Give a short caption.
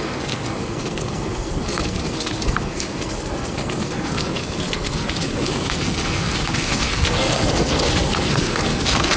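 Mountain bike tyres rolling over a dirt track covered in dry fallen leaves.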